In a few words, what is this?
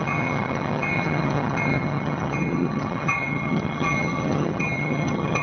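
train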